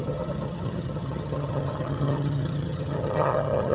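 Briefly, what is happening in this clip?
Diesel engines of asphalt paving machinery, a road roller and a paver, running with a steady low hum.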